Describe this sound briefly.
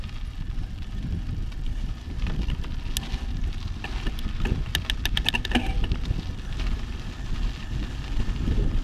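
Wind buffeting the microphone over the crunch and rumble of mountain bike tyres on a loose dirt track, with rattles and knocks of the bike and camera over bumps.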